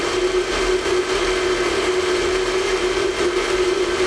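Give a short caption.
Countertop glass-jar blender motor running steadily at full speed, puréeing a thin liquid pea purée. It gives a constant motor hum with a hiss over it and does not stop.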